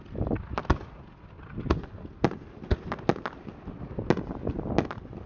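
Aerial fireworks shells launching and bursting: an irregular run of about a dozen sharp bangs, each with a short echo.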